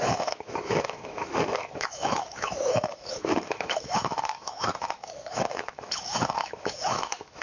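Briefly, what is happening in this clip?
Close-miked crunching and chewing of colourful mini candies: a dense, irregular run of sharp crunches with no pause.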